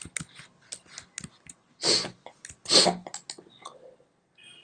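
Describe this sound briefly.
Computer keyboard typing: an uneven run of key clicks with short pauses, as a word is typed. A few louder knocks stand out among the clicks.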